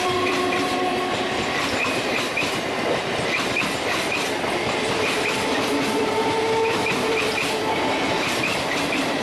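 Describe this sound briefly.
Electric multiple unit suburban train passing close by: wheels clattering rapidly over rail joints under a loud steady rush, with a few faint sliding whines.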